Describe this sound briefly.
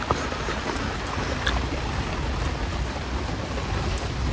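Steady rain falling on a wet paved yard and standing water, with scattered louder drop hits.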